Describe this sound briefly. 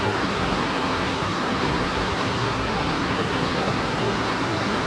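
Shiraito Falls, many thin falls spilling over a broad cliff face: a steady, unbroken rush of falling water.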